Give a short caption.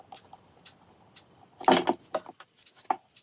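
Scattered light clicks and taps as a small precision screwdriver and tiny metal watch-band screw pins are handled and set down on a table, about ten separate knocks.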